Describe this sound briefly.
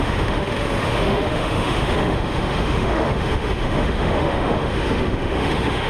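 Go-kart engine running hard, heard on board with wind buffeting the microphone, its pitch wavering up and down as the kart speeds along and through corners. A few short higher-pitched sounds rise above it now and then.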